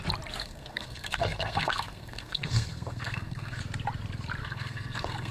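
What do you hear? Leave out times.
Raw chicken pieces being washed by hand in a stainless steel bowl of water: irregular splashing, sloshing and dripping as the pieces are lifted and rubbed, with many short sharp clicks.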